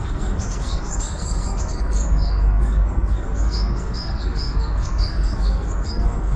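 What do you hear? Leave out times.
Birds calling outdoors: a short run of lower calls.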